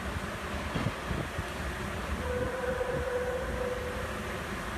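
Sapporo subway Toho Line rubber-tyred train running through its tunnel, heard from inside the car: a steady rumble with a few knocks about a second in. A faint steady whine rises over it for a second or so midway.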